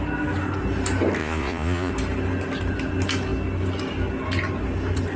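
Bread pizza frying in a pan, faint sizzling with scattered small crackles and ticks over a steady low hum.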